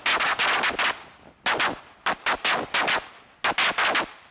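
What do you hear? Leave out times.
A long string of red firecrackers going off.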